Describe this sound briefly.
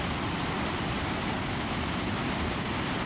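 Dettifoss, a high-volume glacial-river waterfall, rushing.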